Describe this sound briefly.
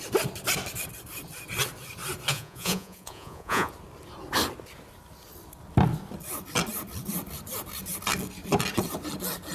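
Farrier's rasp scraping a horse's hoof wall in rapid repeated strokes, roughening and grooving the wall so glue can anchor into it.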